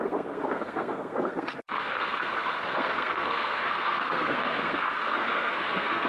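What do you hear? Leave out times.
Wind rushing over the microphone of a camera on a moving bicycle, mixed with tyre noise from the dirt and gravel track.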